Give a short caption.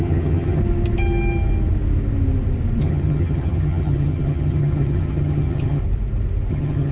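Combine harvester running, heard from inside the cab: a steady low engine rumble under a steady hum.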